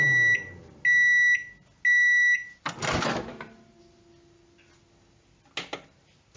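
Microwave oven finishing its run: the hum winds down and falls in pitch, three high beeps about a second apart, then the door latch pops open with a loud clunk. A few light clicks follow near the end.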